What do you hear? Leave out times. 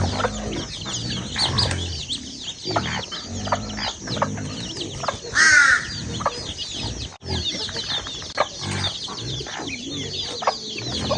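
A flock of chickens: hens clucking and a steady stream of chicks peeping.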